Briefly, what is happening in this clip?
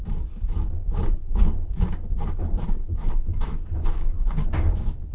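Washing-machine hose coupling being twisted by hand onto the threaded brass valve outlet of a whole-house water filter.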